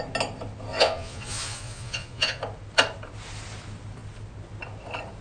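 Light metallic clinks and clicks of steel wrenches and tooling being handled and fitted on a milling machine's collet chuck, about six short, sharp clicks spread out over several seconds.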